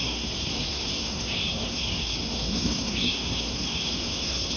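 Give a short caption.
Summer insect chorus.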